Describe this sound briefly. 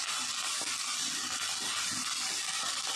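Chopped cabbage, onion and grated carrot sizzling in hot mustard oil in a kadhai, with a wooden spatula stirring through them. The sizzle is a steady hiss.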